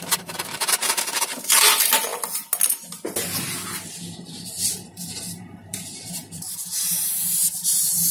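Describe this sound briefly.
XPS foam being handled and cut by hand: foam parts rubbing and scraping against each other in short irregular bouts.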